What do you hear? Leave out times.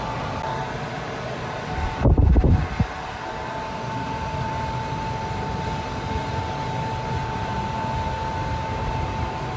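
Hand-held hair dryer blowing steadily while wet hair is dried, with a steady motor whine on one pitch.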